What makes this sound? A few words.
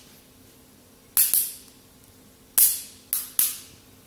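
magnetic balls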